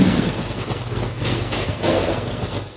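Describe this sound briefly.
A church congregation stirring.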